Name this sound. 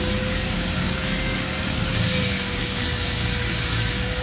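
welding machine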